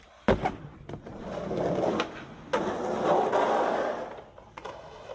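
Skateboard on concrete: a loud board slap about half a second in, then the wheels rolling across the concrete, with a few sharper clacks of the deck.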